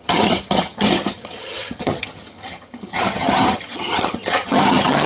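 Packing tape on a cardboard box being slit with a craft knife and the flaps pulled open: irregular scraping, tearing and rustling of cardboard, loudest near the end.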